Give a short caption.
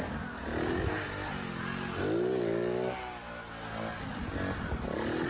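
Honda CD70's small single-cylinder four-stroke engine being revved hard on the move.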